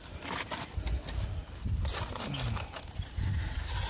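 Handling noise: irregular rustles and sharp clicks over an uneven low rumble as the phone is moved about.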